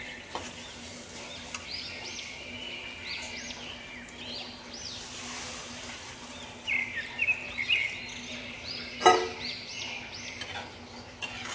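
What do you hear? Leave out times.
A bird chirping in recurring bouts of quick high notes, mixed with three sharp clinks of a steel spatula against an iron kadhai as the curry is stirred. A faint steady hum runs underneath.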